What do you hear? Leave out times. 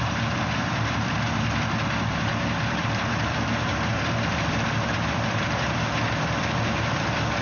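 Older New Holland combine harvester cutting barley: its diesel engine and threshing machinery running steadily, growing gradually louder as it comes closer.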